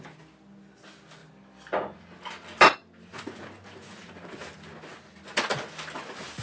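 Metal Phoenix scooter T-bars clanking as they are set down on a wooden table, with a knock about two seconds in and a sharper, louder clank a moment later. Near the end comes a burst of cardboard rustling and scraping as the box flaps are pulled and the box is rummaged.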